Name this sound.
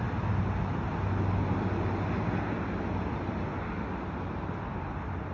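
traffic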